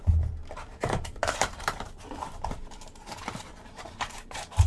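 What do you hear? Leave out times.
Clear plastic shrink wrap being torn and crinkled off a small sealed trading card box by hand, in irregular crackles, with a couple of soft bumps as the box is handled.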